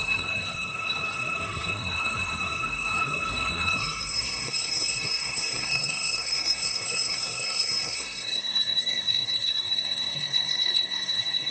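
Metal-on-metal squeal from a machine working a truck brake drum: several steady high-pitched tones that shift to new pitches about four and eight and a half seconds in, over a rough rattling noise.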